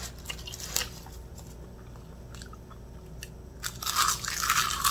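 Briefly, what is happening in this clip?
Close-miked eating sounds: a person chewing a mouthful of spicy instant noodles, with small wet clicks of the mouth.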